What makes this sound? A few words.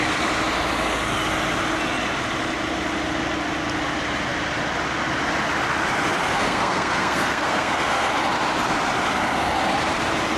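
road traffic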